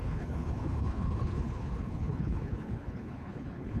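City street ambience: a steady low rumble with a wash of noise and no single sound standing out.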